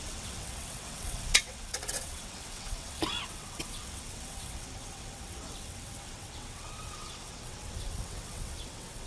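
Outdoor ambience with a steady low rumble, a single sharp click a little under one and a half seconds in, a few softer clicks right after it, and a short high chirp about three seconds in.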